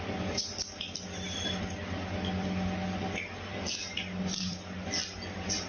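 Eating a whole fried fish by hand: fingers pulling at the crisp flesh, then chewing with short wet mouth clicks and smacks every second or so, over a steady low hum.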